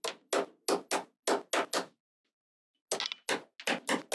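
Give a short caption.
Small magnetic balls clicking sharply as strips of them are snapped onto a wall built of the same balls, in quick clusters of clicks.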